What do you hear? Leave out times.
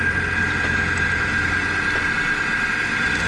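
Milling machine running with a steady high whine over a low hum.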